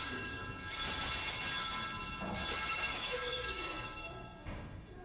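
Altar bells (sanctus bells) rung at the elevation of the host, marking the consecration: a bright, many-toned ringing already sounding at the start, rung again about half a second in and once more about two and a half seconds in, the last ring fading away before the end.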